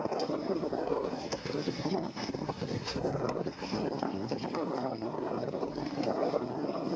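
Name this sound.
wind noise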